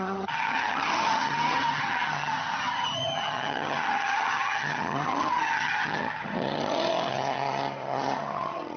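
Rally car engine revving hard through a hairpin, with tyres squealing as the car slides. The revs rise and fall several times with gear changes, then fade as it pulls away near the end.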